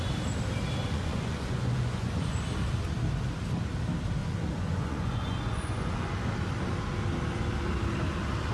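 Steady low outdoor rumble of street traffic and ambient noise, even throughout with no distinct events.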